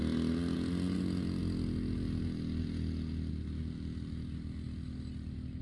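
DLE 20cc single-cylinder two-stroke gas engine of a large RC model plane running as the plane taxis away across grass, its sound fading gradually.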